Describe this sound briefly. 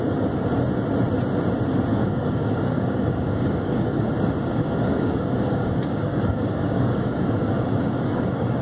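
Steady engine and road noise inside the cabin of a Chevrolet Cavalier driving at a constant pace on a snow-covered road.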